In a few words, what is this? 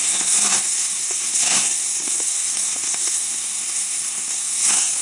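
frying meat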